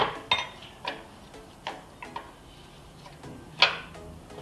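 A 7/8 wrench clicking sharply against metal at irregular intervals, about six times, the loudest near the end. The wrench is being worked in short strokes to loosen a tight EGR tube fitting on a Mazda 2.3 turbo engine.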